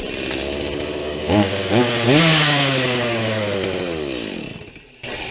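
Warm Stihl two-stroke chainsaw started with the choke lever at the "1" position, catching at once and running. It is revved up about a second in to a high whine, then winds down over a couple of seconds. It cuts out briefly near the end and then runs on at a low steady level.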